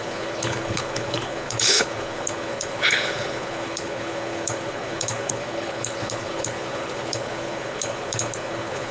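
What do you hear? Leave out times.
Scattered clicks of a computer mouse and keyboard, irregular and sometimes several close together.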